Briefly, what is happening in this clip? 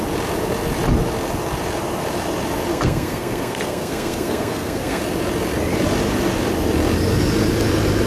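Ambulance engine running, with a few sharp knocks.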